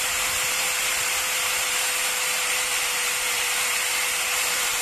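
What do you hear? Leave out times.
Handheld electric angle grinder with a thin cutting disc running steadily, used on the plastic body of an ABS wheel-speed sensor, with an even whine and hiss throughout.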